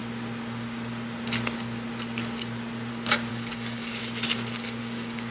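Paper tissue rustling and a few light clicks as a ring is handled and wiped in it, over a steady low hum. The sharpest click comes about halfway through.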